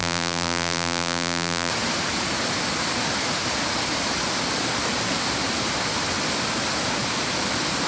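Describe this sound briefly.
A stream rushing steadily, an even hiss with no breaks.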